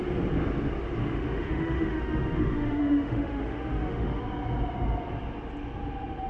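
Subway train pulling into the station and slowing: a steady rumble with a whine that falls slowly in pitch as it slows.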